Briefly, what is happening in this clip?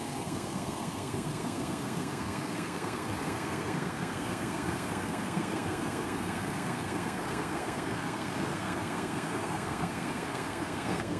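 Steady rushing noise of a shallow stream running over rocks, with wind buffeting the microphone.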